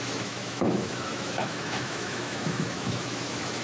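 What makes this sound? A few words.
water spray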